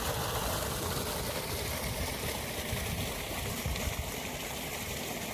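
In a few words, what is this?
water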